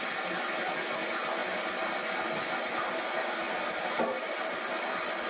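A jet of water hissing steadily as it sprays against the spoked steel wheel of a ploughing engine, washing it down.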